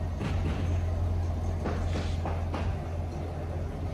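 The Camaro LT1's 6.2-litre V8 idling with a steady low hum. Several sharp knocks and clicks come about half a second in and again around two seconds in.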